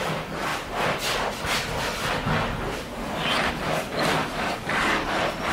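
A cloth duster wiping chalk off a blackboard in repeated back-and-forth swishes, about two strokes a second, with a short pause about halfway through.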